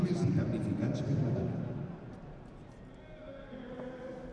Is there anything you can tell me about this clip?
Soundscapes > Urban
#10:55 minuto de silencio por las víctimas de la DANA. #22:25 Primer gol del Valencia (Tárrega; minuto 8 de partido) #28:20 Primer "gol" del Betis (En propia de Hugo Duro; minuto 14 de partido) First part of the match played by Valencia C.F. in Mestalla Stadium. It was a post Dana match, against Betis. Valencia won 4 to 2. You can hear the minute of silence. Recorded using the Sony PCM M10 internal mics in Low Gain setting. With gain between 2 and 3. I still had to tweak the hottest parts with Izotope RX 11. ····················································· Primera parte del partido del Valencia C.F. en el Mestalla. Partido post DANA, contra el Betis. Ganó el Valencia 4 a 2. Se escucha el minuto de silencio. Grabado con los micros internos de la Sony PCM M10 en configuración LOW Gain. Con la rosca entre el 2 y 3. Aún así he tenido que de clipar algún momento con el Izotope RX 11. Exportado en Protools a 16bits para poder subirlo aquí (limita a 1GB).
soccer, valencia, ambiente, Mestalla, estadio, dana, ambient, futbol